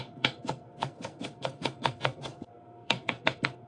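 Chef's knife slicing garlic cloves on a plastic cutting board: quick, even knocks of the blade on the board, about five a second, with a short pause a little past halfway.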